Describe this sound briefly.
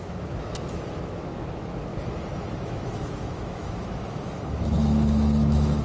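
Car driving on a two-lane road, heard from inside the cabin: steady tyre and engine noise.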